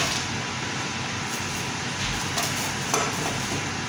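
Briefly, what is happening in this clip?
A pot of vegetable soup boiling steadily on a gas stove as alugbati (Malabar spinach) leaves are added.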